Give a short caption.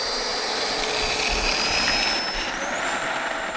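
Electric ducted fan of a 64 mm EDF model jet (an FMS 4S 64 mm unit), first whining up and down in short blips.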